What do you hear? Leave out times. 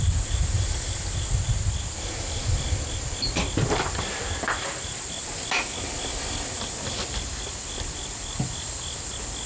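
Crickets chirping in a steady pulsing rhythm over a continuous high insect whine.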